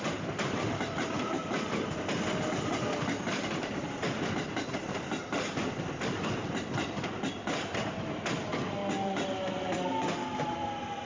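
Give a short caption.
A JR West 281 series 'Haruka' electric train passing close by while crossing over through points.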